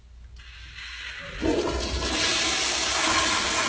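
Wall-mounted flush-valve toilet flushing: a hiss builds from about half a second in, then a loud rush of water starts about one and a half seconds in and keeps going.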